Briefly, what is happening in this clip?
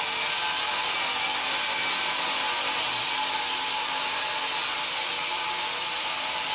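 Band sawmill running steadily, its blade cutting through a pine timber as the carriage feeds it past: a continuous hiss of sawing with a steady machine tone underneath.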